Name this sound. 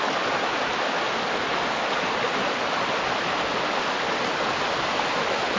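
stream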